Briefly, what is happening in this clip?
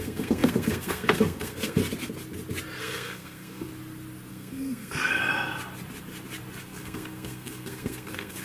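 Bristle brush scrubbing and dabbing oil paint onto a hard MDF panel.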